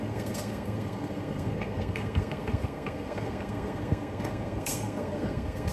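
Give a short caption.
Metal mesh strainer scooping wet meat pieces out of a plastic bucket of water and tipping them into a frying pan: scattered clinks and knocks of metal on plastic and pan.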